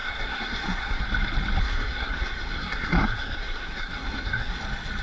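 Steady low rumble of wind on the microphone out on open water, under a constant machine-like hum, with a single knock about three seconds in.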